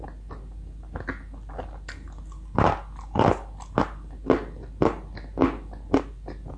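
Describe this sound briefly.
Dry red clay being bitten and chewed by a person.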